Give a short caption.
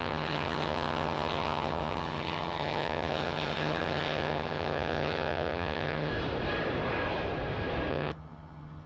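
Four Engine Alliance GP7200 turbofans of a Korean Air Airbus A380 at takeoff thrust as it climbs out.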